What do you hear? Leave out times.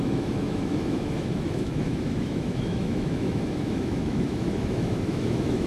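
Steady, low wind rush over the action camera's external microphone while riding a small motorcycle at road speed, with engine and road noise mixed underneath and no distinct engine note.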